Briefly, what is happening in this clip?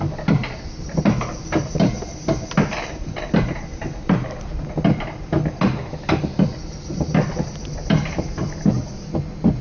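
Rail-guided bobsled-ride cart rolling along its track.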